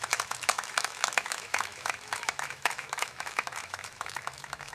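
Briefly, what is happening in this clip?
A large audience clapping.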